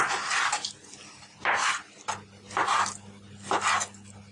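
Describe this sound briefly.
Kitchen knife cutting raw chicken breast into cubes on a bamboo cutting board: irregular knocks of the blade through the meat onto the wood, some in quick runs.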